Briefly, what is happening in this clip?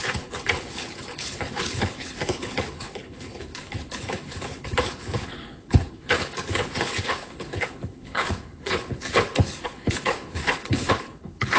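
Wire whisk beating cake batter by hand in a mixing bowl: fast, irregular clicking and tapping against the bowl. It opens with one sharp knock, the loudest sound here.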